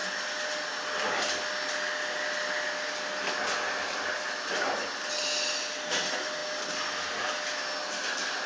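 Vacuum cleaner running with a steady whine, its hose nozzle pushed at a dog that bites at it. The suction sound changes briefly a few times, around three and a half and five and a half seconds in, as the dog mouths the nozzle.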